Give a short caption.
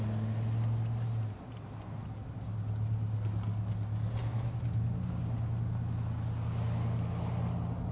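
Car engine and road noise heard from inside the cabin while driving.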